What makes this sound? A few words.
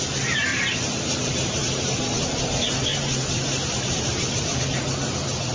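weaver bird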